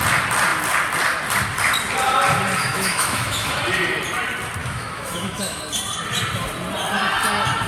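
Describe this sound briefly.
Indoor basketball game in a gym: a basketball bouncing on the hardwood court amid the talk and calls of players and spectators, all echoing in the large hall.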